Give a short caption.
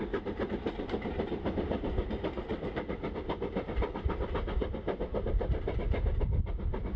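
Caprotti valve-gear BR Standard Class 5 4-6-0 steam locomotive working hard with a train of coaches: a loud, crisp, rapid exhaust beat, with the rattle of the coaches behind.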